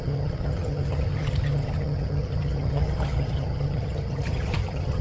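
Steady low rumble and hiss of the riverside at night, with a faint steady hum through it and a few light clicks.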